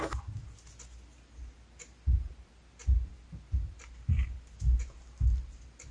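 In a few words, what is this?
scratching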